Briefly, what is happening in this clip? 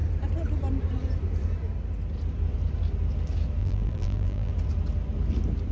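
Loud, steady low rumble of a ferry's open deck, with passengers' voices faint in the background.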